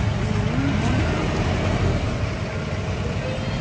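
Steady low rumble of a road vehicle running, with street noise around it.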